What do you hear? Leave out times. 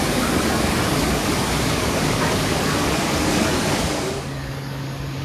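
Waterfall rushing down rockwork, a steady loud noise.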